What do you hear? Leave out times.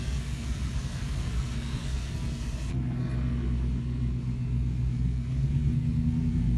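Rush of a waterfall mixed with road traffic, with car engines humming steadily underneath.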